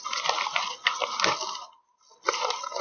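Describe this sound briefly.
A plastic vacuum-sealer bag crinkling and rustling in the hands as wrapped pieces of cured pork are packed into it.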